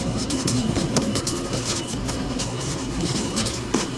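Felt-tip pen writing on paper, a rapid run of short scratchy strokes as letters are written out.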